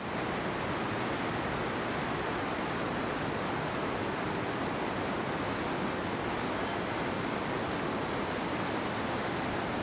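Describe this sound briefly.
A river in full flood: fast, muddy floodwater rushing past in a loud, unbroken noise.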